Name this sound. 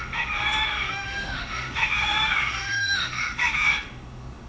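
alarm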